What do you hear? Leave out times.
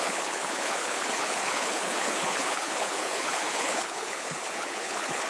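Rocky stream rushing and splashing over stones: a steady, loud wash of water.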